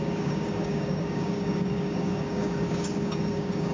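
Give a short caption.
Steady cabin drone of an Airbus A320-232 taxiing with its IAE V2500 engines at idle, heard from inside the cabin, with a constant low hum and a fainter higher tone running through it.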